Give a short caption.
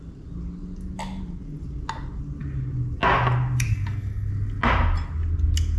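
Glass mimosa glasses and a champagne bottle knocking and clinking as they are handled and set down on a counter: a string of sharp knocks.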